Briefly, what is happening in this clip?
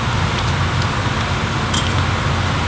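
Scattered light clicks and clinks of a small screwdriver and the laptop's small metal and plastic parts being handled, over a steady low hum.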